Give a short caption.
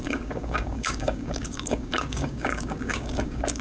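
Person biting and chewing snappy-casing sausages: a steady run of irregular crisp snaps and wet chewing clicks.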